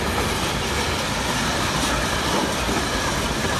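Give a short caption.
Colas Class 70 diesel locomotive 70804 passes at speed, heading a freight train of engineering wagons, with the wheels clattering over the rail joints.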